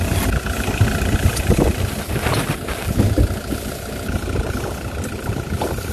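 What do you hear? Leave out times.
Sailing yacht's inboard engine running steadily as the boat motors out of harbour: a low rumble, with a few short knocks.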